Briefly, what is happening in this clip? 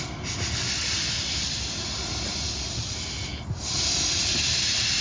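Push broom scrubbing wet, soapy asphalt to work oil remover into a gasoline spill: a hissing scrape in long strokes with brief breaks between them.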